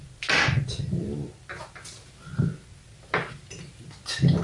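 Sharp knocks and clunks of the Suzuki Vinson ATV engine's aluminium case halves being handled and fitted together on the workbench. The loudest knock comes about half a second in, with several lighter ones spaced irregularly after it.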